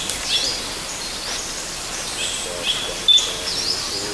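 Forest birds chirping and whistling over a steady outdoor hiss, with one short, sharp high note about three seconds in as the loudest sound.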